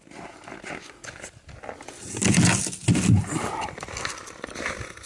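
Footsteps crunching in snow, irregular, with two heavier steps about halfway through and lighter crunches and rustling around them.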